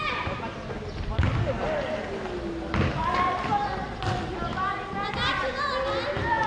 Fourni, Griechenland - Schulhof
Kinder spielen Fussball. Die Insel ist Autofrei.
Mai 2003
Fourni, Greece, 9 May 2003